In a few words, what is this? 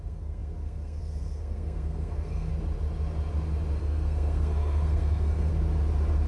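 diesel railcar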